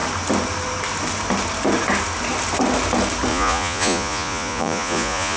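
Sliced onions sizzling in hot oil in a nonstick wok, being fried until light brown. A wooden spatula stirs them, scraping and knocking against the pan at irregular moments.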